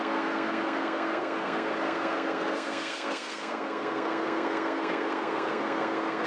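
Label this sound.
machine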